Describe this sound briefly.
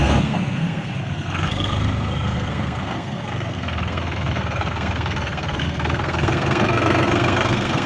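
Sonalika 47 tractor's diesel engine running steadily as the tractor drives, heard close up from on board.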